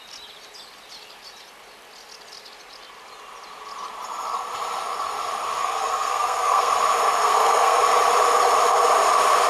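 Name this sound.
train horn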